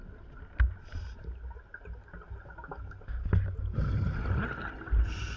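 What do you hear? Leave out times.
A scuba diver breathing through an open-circuit regulator underwater: a hiss on each inhalation.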